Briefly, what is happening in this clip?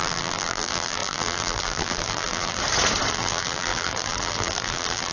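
Steady rain falling, with many sharp raindrop taps close to the microphone.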